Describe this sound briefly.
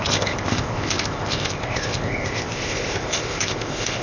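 Small hand hoe scraping and chopping through loose soil between garlic plants: irregular scratchy ticks and scrapes. A bird chirps faintly now and then.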